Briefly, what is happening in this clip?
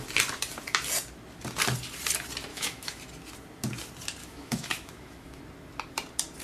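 Paper perfume sample strips being handled and shuffled into a stack by hand: rustling and crinkling in irregular bursts.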